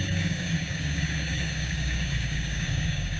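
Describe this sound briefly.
Weight-shift microlight trike's engine and pusher propeller running steadily at flying power, with wind rushing over the microphone.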